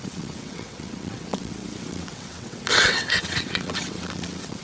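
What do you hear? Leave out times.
Domestic cat purring steadily and faintly while being stroked.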